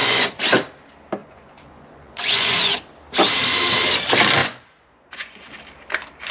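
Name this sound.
cordless drill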